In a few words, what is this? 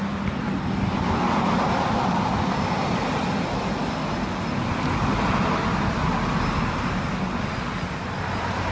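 road traffic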